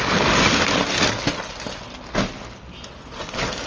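A bag of yarn crinkling and rustling as the yarn is pulled out of it, uneven and in fits and starts, with a few light taps.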